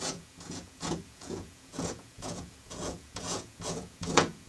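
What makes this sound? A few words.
rubbing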